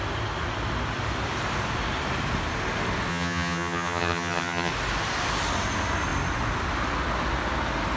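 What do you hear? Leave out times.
City street ambience: steady road-traffic noise with a low rumble.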